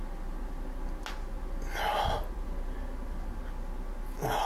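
Two heavy breaths close to the microphone, about two and a half seconds apart, each with a low puff, from a man straining to hold a biceps flex. A small click comes about half a second in.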